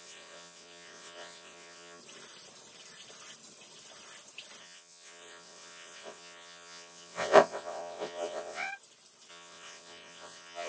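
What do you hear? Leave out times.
Bathroom sink tap running.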